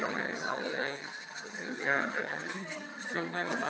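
People talking indistinctly, with no words made out.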